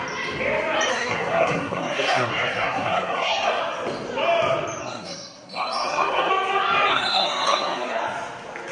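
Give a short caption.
Basketball game in a gym: the ball dribbling on the hardwood floor amid shouting voices from players and spectators, echoing in the large hall.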